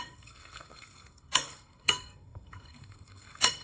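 Metal spoon stirring chunky guacamole in a glass mixing bowl: about five light clinks of the spoon against the glass, each ringing briefly.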